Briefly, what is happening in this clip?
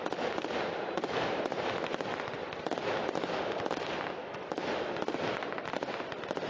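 Aerial fireworks display bursting in quick succession, with hissing and sharp reports.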